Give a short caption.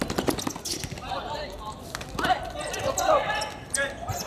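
A football being kicked and bouncing on a hard outdoor court.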